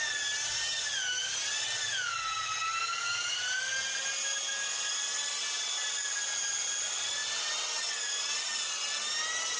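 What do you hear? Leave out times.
Corded electric drill with a paddle mixer stirring thinset tile mortar in a plastic bucket. The motor's whine holds steady in loudness but wavers up and down in pitch as the paddle works through the mortar.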